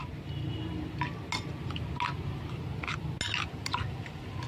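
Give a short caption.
Metal spoon stirring and mashing a wet prahok dip in a china plate, clinking against the plate about a dozen times at an irregular pace.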